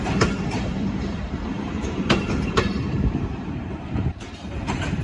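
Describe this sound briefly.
Intercity passenger train coaches rolling past close by, their wheels clacking over the rail joints in an uneven run of sharp clicks over a steady rumble.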